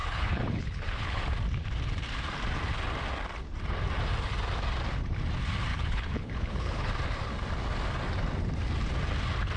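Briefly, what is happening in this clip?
Wind rushing over the microphone of a skier going downhill, with skis scraping over the snow.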